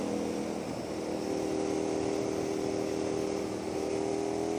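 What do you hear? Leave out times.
KTM 990 SMR V-twin with a Leo Vince exhaust, heard from a camera mounted on the bike.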